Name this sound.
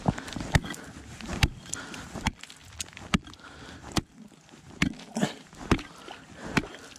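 ice chopping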